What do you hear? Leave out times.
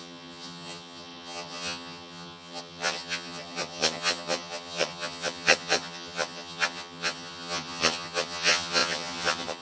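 Steel tomahawk blade, held choked up at the head, shaving a wooden stick in short strokes.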